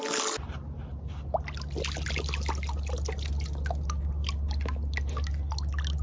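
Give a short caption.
Water dripping and trickling from a leaky garden-hose spray nozzle into a filled inflatable paddling pool, in many small irregular drips and splashes over a steady low hum.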